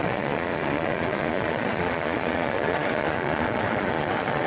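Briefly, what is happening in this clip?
7mm O gauge model Class 47 diesel locomotive's DCC sound decoder playing a steady diesel engine running sound through its onboard speaker as the loco moves.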